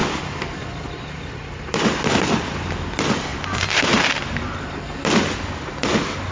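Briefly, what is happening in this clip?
Aerial fireworks display.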